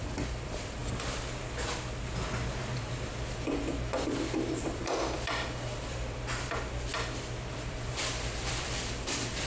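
Scattered sharp clicks and knocks of metal parts on a Gural meat slicer being handled and fitted, bunched together about four to six seconds in, with a couple of single clicks later, over a steady low hum.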